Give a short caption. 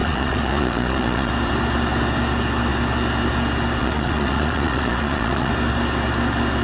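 2001 York central air conditioner's outdoor condensing unit running with its fan spinning: a steady hum with a constant tone over an even rush of air.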